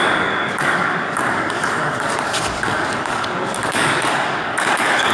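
Table tennis ball bouncing: sharp, separate clicks at irregular spacing, roughly one every half second to a second, between points.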